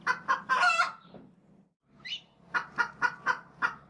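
Fowl clucking: short clucks, a few near the start and then a quick run of about five a second, with one higher rising squawk about two seconds in.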